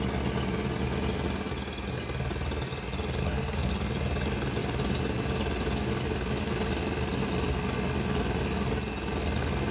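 Hamilton Beach electric hand mixer switching on with a brief rising whine, then running steadily as its beaters whisk raw egg whites in a glass bowl, the first stage of beating them to a froth.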